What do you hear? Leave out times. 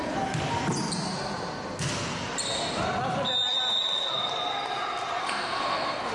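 Indoor volleyball rally: the ball is struck several times with sharp slaps that echo in the gym, with players calling out.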